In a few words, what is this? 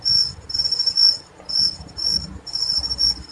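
cricket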